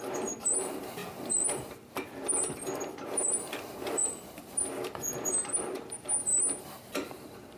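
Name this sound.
lathe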